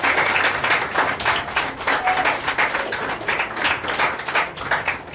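A group of people applauding, many hands clapping quickly; the clapping dies away near the end.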